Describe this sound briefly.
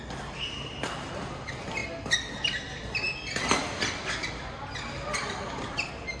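Badminton doubles rally: rackets smacking the shuttlecock.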